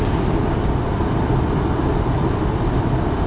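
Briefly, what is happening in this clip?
Steady low rumble of a river cruise ship under way, unchanging throughout.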